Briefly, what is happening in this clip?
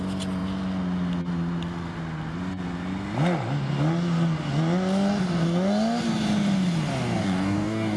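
Sport motorcycle engine revving up and down over and over.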